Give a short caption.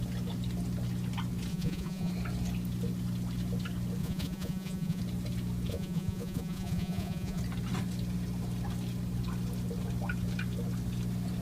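Steady low electrical hum of aquarium equipment, with faint water drips and small ticks scattered throughout.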